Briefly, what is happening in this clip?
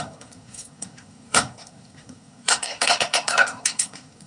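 Metal spoon clinking and scraping against a plate while sauce is spread over raw chicken breasts. A few separate taps.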